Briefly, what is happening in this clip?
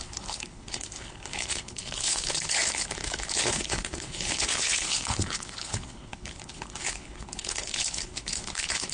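Foil trading-card pack wrappers crinkling and tearing as packs are ripped open by hand, in irregular bursts with a few sharper snaps.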